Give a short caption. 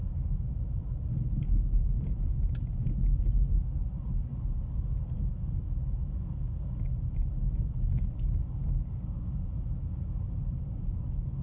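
Car driving slowly on a rough, patched asphalt road, heard from inside the cabin: a steady low rumble of engine and tyres, with faint clicks and rattles now and then.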